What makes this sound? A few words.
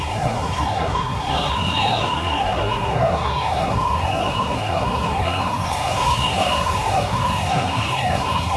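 siren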